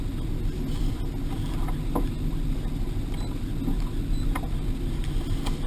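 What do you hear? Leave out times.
Steady low rumble of a small fishing boat trolling on open water, with a few light knocks and clicks from gear handled on deck.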